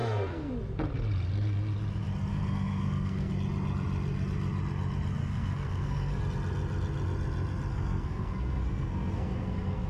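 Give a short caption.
Exotic car engine being revved.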